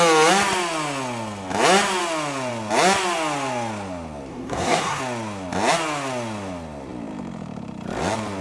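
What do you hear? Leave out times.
Moped's small two-stroke engine revved hard while the rear wheel spins in a burnout.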